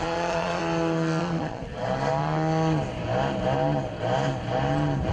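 Radio-controlled airplane's engine and propeller in flight, a steady droning tone that from about one and a half seconds in rises and falls in pitch over and over as the plane manoeuvres.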